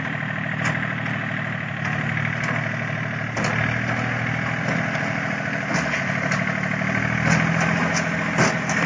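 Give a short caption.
Small farm tractor's diesel engine running as it tows a loaded trailer down a dirt track, growing louder as it approaches, its engine note shifting a few times.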